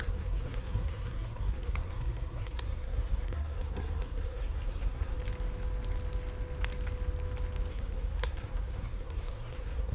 Franzosenweg, Halle (Saale), Deutschland - rain on leaves and drone
Halle, Franzosenweg, rainy Monday night, rain falls on autumn leaves, a seemingly electrical drone is all over the place, could't locate it.
(Sony PCM D50, Primo EM172)
24 October 2016, ~22:00